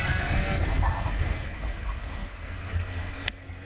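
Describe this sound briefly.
Racing kart's two-stroke engine at racing speed.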